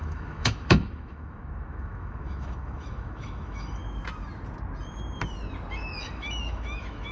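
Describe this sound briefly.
Steady low outdoor rumble broken by a few sharp knocks and clicks.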